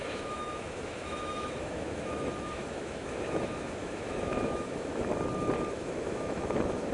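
A vehicle's reversing alarm beeping about once a second, each beep short and steady in pitch, over wind and road noise from riding a bicycle.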